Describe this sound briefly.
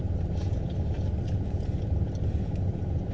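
Steady low hum inside a car cabin, with a few soft crunches of a breaded chicken nugget being bitten and chewed.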